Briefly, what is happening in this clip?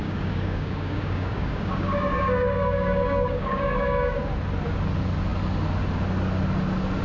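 Vehicle horns honking in road traffic over a steady low drone.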